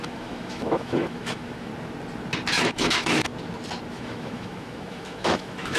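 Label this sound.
handling noise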